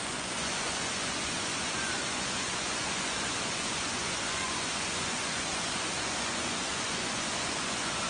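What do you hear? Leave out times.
Asik-Asik Falls, a curtain of many thin streams falling down a vine-covered cliff into a rocky river: a loud, steady rush of falling and splashing water that does not let up.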